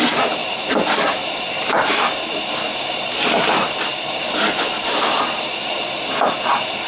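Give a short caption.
Kitchen knife chopping bell pepper and onion on a wooden counter: irregular knocks of the blade striking the wood, some single and some in quick runs.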